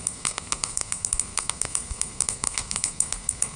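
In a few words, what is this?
hairbrush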